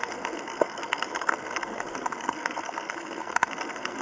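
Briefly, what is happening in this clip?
Underwater sound picked up by a snorkeler's camera: a hiss of water with dense crackling throughout.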